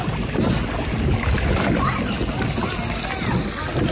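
Plastic paddle wheels of small hand-cranked kids' paddle boats churning and splashing the water of a shallow pool, unevenly.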